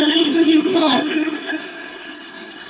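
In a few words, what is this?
crowd chatter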